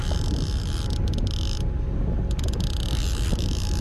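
Conventional game-fishing reel being cranked in under the load of a hooked fish, its gears and ratchet clicking rapidly in two long spells of winding, over a steady low rumble from the boat and wind.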